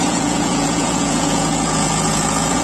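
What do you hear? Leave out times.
JCB backhoe loader's diesel engine running steadily at close range while its backhoe arm digs soil.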